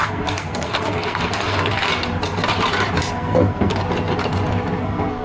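Long metal spoon stirring iced coffee in a tall glass: faint, irregular clinks of the spoon and ice cubes against the glass, with one sharper clink about three and a half seconds in.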